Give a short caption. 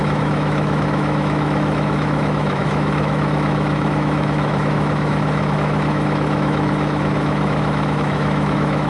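Scania truck's diesel engine idling steadily.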